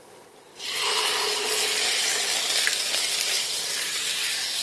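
Raw lotey (Bombay duck) fish tipped all at once into hot oil and frying onions in a wok: a sizzle starts suddenly about a second in and goes on steadily, easing a little near the end.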